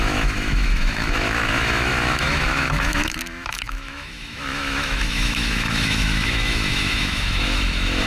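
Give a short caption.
Kawasaki KX250F dirt bike's single-cylinder four-stroke engine running hard under load, its pitch rising and falling as the throttle is worked and the gears change.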